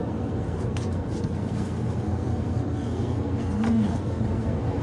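Steady rumble of a moving public-transport vehicle heard from inside, with a few light clicks and rattles.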